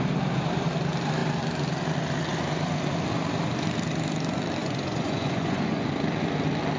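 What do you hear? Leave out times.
A pack of quarter midget race cars running together, their small single-cylinder Honda four-stroke engines blending into one steady, continuous drone.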